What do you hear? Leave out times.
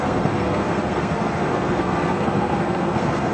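Steady road and engine noise inside a moving car's cabin.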